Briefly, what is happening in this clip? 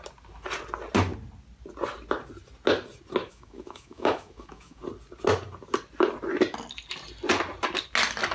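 Screwdriver working screws out of a vacuum cleaner's plastic housing, with irregular clicks, scrapes and knocks as the plastic casing and wheel are handled.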